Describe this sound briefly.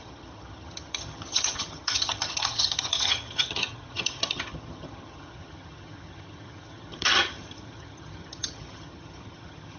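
Irregular small clicks, taps and scrapes of battery cells and their metal tabs being handled.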